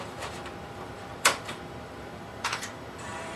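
Clicks of a 3.5-inch floppy disk being handled at the IBM PS/2 Model 70's drive and of a key press on its IBM keyboard: one loud click about one and a half seconds in and a few quicker clicks near three seconds. Then a faint steady whirr sets in as the floppy drive starts on the disk.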